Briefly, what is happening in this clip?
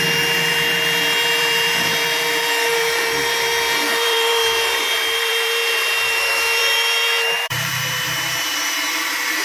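Handheld trim router running at high speed with a steady whine, its bit cutting a groove into a wooden tabletop with a rough, noisy rasp.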